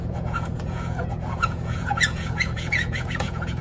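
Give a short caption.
Marker pen drawing on a latex balloon: short squeaks and scratchy strokes of the tip on the rubber, over a steady low hum.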